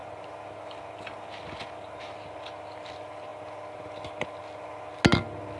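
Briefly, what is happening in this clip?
Close-up chewing of crispy fried chicken: soft, wet mouth clicks and crunches, over a steady hum. One sharp knock.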